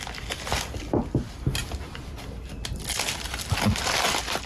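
Cardboard mailer envelope being opened by hand, paper crinkling and tearing. A few sharp rustles come first, then a short lull, then busier crinkling and tearing in the second half.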